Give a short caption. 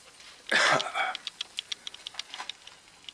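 Blackened, boiled-down Coca-Cola in a hot frying pan crackling and popping in many small irregular ticks as it smokes and sets.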